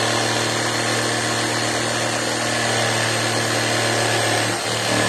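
Corded electric jigsaw running steadily while its blade cuts through a wooden board, sawing out a round blank for a sharpening wheel. An even motor hum with the rasp of the blade in the wood.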